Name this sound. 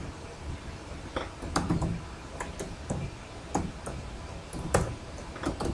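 keyboard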